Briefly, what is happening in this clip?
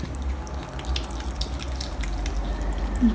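Capuchin monkey chewing a chicken drumstick: soft, wet mouth clicks and smacks scattered through, over a low steady hum.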